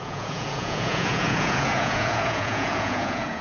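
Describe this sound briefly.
A train passing at speed on the line.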